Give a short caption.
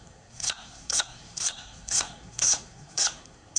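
A vegetable peeler scraping along a white radish in quick strokes.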